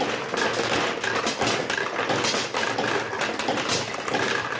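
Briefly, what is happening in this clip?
Vintage pachinko machine's rear mechanism running: steel balls clattering and rattling through its ball tray and routing parts in a dense, continuous stream of clicks.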